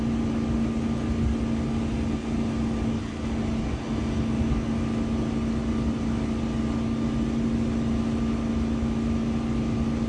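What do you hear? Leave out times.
Inboard engine of a wakesurf boat running steadily under way, a constant drone over the rush of the wake water.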